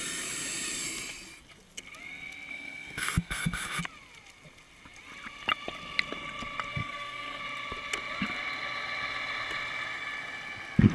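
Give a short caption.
Underwater recording of a scuba diver breathing through a regulator.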